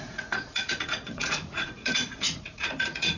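Irregular metallic clinks and rattles of a steel wrench being tried against the fittings of a steam engine's crosshead and connecting rod, some strikes ringing briefly.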